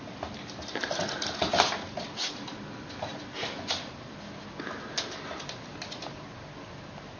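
Border terrier puppy's claws clicking and skittering on a laminate floor as it scampers about: irregular quick taps, busiest about one and a half seconds in.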